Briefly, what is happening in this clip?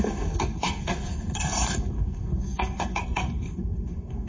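Spirit level being set on and moved over a freshly laid course of bricks. Short rubbing scrapes and a scatter of sharp taps and knocks, some in quick runs of two or three, as the bricks are checked and adjusted.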